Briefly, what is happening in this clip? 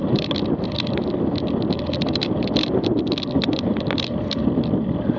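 Mountain bike riding over a rough dirt and gravel track: a steady rumble of knobbly tyres with constant small clicks and rattles from the bike and loose stones, and wind on the microphone.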